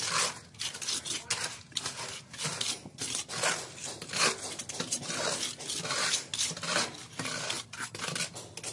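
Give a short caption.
Steel mason's trowel scraping and patting wet cement-and-aggregate mortar in many quick, irregular strokes.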